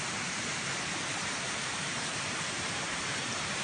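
Steady rush of a waterfall and of the creek below it running between boulders, an even, unbroken hiss of falling water.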